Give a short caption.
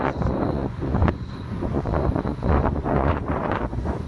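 BNSF diesel freight locomotives running as they approach and pass at the head of an intermodal train.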